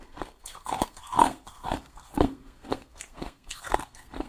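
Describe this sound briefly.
Frozen purple ice being bitten and chewed with a long run of rapid, brittle crunches, picked up close by a clip-on microphone.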